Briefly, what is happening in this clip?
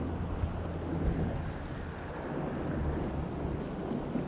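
River water running steadily over a long, shallow riffle on the Madison River, with some wind on the microphone.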